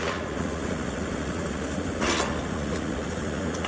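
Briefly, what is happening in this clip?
Outdoor ambience of a work site with a motor running and faint voices.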